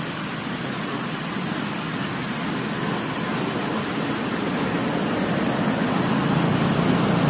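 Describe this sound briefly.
Steady high-pitched insect chorus, a continuous trilling drone with a faint pulsing edge, over soft outdoor ambience.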